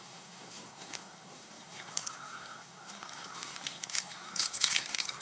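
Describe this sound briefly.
A foil baseball-card pack wrapper being torn open and crinkled by hand.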